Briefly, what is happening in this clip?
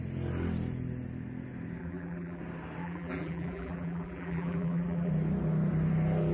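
Street traffic: cars passing one after another, each swelling and fading.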